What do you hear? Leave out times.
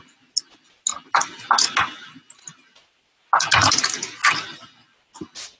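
Typing on a computer keyboard: three quick runs of keystrokes.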